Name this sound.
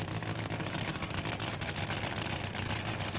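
dragster engine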